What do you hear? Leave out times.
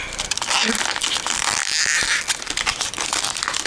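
Paper packaging being handled: repeated crinkling and tearing rustles with scattered small clicks.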